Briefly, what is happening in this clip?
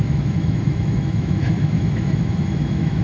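Steady low rumble of an Emirates airliner's engines and cabin noise heard from inside the cabin, with a few faint, thin, high steady tones above it.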